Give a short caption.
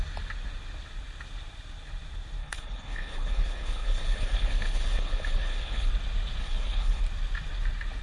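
Yamaha XMAX 300 scooter riding on a wet road: a low rumble of wind on the microphone, with tyre and engine noise.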